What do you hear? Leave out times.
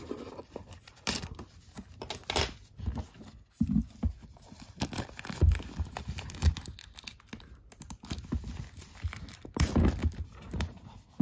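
Packaging being torn open and crumpled by hand: irregular rips and crinkling rustles, with a few sharper, louder tears.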